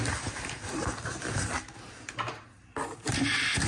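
Box cutter slicing along the packing tape of a cardboard box, with clicks and knocks from the cardboard being handled; a scraping cut in the last second ends in a loud knock.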